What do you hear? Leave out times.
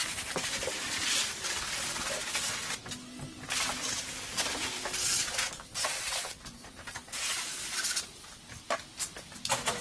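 Garden hose nozzle on its flat, higher-pressure spray setting, hissing and splattering as it washes water over a car's body panels to rinse off road salt.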